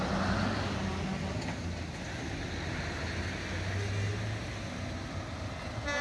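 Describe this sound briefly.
Heavy lorries' diesel engines running as they pull slowly past on a wet road.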